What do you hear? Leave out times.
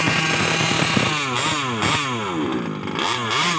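20 cc two-stroke petrol engine of an RC Baja buggy running hard, its pitch rising and falling again and again as the throttle is opened and closed.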